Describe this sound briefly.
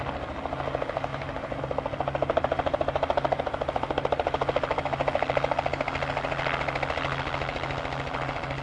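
Robinson R44 helicopter hovering low: the beat of its two-blade main rotor over the steady drone of its six-cylinder piston engine.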